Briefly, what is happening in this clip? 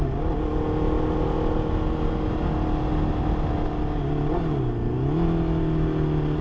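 Honda CBR650R's inline-four engine breathing through a MIVV MK3 full-system exhaust, running steadily under way. Its pitch drifts up and down.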